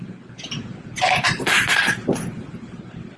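Small loose metal pieces clinking and rattling against each other and a concrete floor, in a quick cluster with a bright metallic ring about one and a half seconds in, as the wheel's lug nuts and tools are handled during a wheel change.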